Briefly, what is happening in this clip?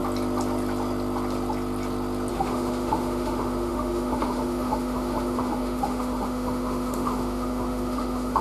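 Philips EP1200 automatic coffee machine running its rinse cycle: the water pump hums steadily while hot water runs from the spout into a glass, with light splashing and dripping.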